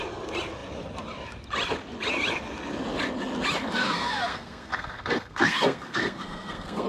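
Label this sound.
RC car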